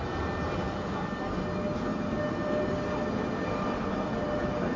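Electric tram running: a steady rumble of wheels on rail, with a motor whine that rises in pitch about halfway through.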